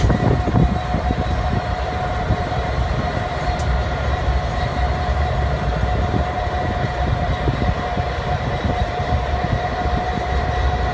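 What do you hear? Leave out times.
Norfolk Southern freight train passing close by, several diesel-electric locomotives running in a steady drone with a held tone throughout.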